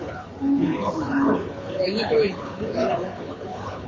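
Several voices talking over each other in a busy restaurant dining room, with no single clear speaker.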